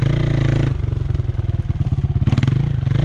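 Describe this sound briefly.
Enduro dirt-bike engines working up a steep, rough forest trail, revving up and down in repeated bursts of throttle.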